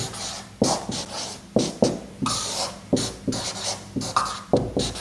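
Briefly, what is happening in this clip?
Dry-erase marker writing on a whiteboard: a long run of short, irregular strokes and taps as an equation is written out.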